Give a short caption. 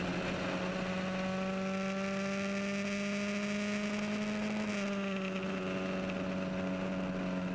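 Onboard sound of a 1982 Van Diemen Formula Ford's four-cylinder engine running hard at racing revs.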